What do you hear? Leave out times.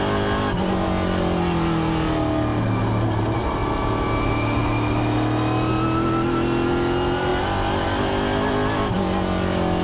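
Pro stock race car's V8 engine heard from inside the cockpit at racing speed, lap after lap. Its pitch climbs steadily under full throttle, drops sharply as the driver lifts for the turns.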